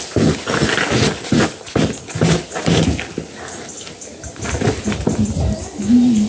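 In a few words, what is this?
saddle pad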